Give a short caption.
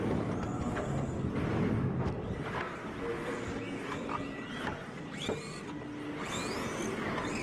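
Onboard sound of a radio-controlled drift car driving and sliding around a small indoor track: a steady noisy rush with the motor's pitch rising and falling with the throttle, and a few sharp clicks along the way.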